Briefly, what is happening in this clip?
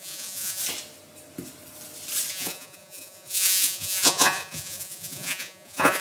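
Plain wooden rolling pin rolled back and forth over a thin sheet of dough on baking paper.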